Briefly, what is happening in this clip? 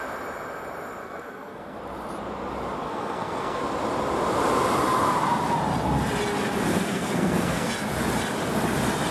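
Passenger trains rushing past at speed on a main line. The tail of one express clears first.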